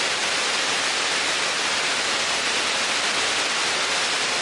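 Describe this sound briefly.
Steady, even rush of a waterfall spilling into a creek pool.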